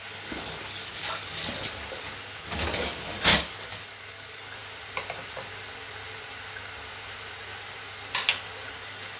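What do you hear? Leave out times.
Food frying in a pan with a steady sizzle.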